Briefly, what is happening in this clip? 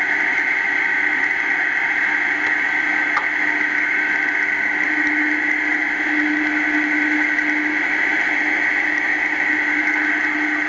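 Food processor motor running continuously, pureeing thawed green peas with lime juice into a smooth pea guacamole: a steady high whine over a lower hum.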